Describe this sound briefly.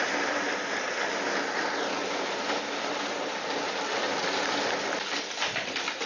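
Hailstorm with rain: a dense, steady clatter of hailstones and drops striking wet ground and water.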